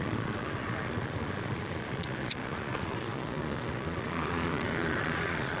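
Steady background noise of distant road traffic, swelling a little about four and a half seconds in, with two sharp clicks close together near the middle.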